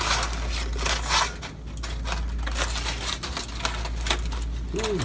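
Aluminium foil crinkling and rustling in irregular crackles, with a steel carving knife and fork scraping, as a foil-wrapped roast turkey is cut into.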